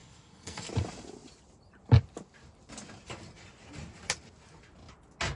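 A table knife scraping Nutella out of its jar and spreading it on crepes, with five sharp knocks as the knife and jar are tapped and set down, the loudest about halfway through.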